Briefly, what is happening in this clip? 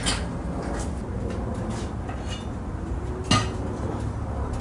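Metal clatter and clinks of parts and tools being handled.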